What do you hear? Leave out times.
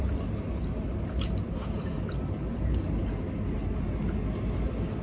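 A person chewing food with their mouth full, with a few faint clicks of fingers on a plate, over a steady low hum.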